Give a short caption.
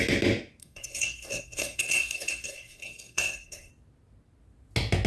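A metal spoon tapping and scraping against the rim of a plastic mini chopper bowl, knocking frozen chopped parsley into a chickpea mixture.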